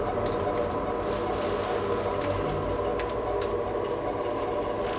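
Steady drone of several held tones that runs unchanged, with faint scattered clicks and rustles over it.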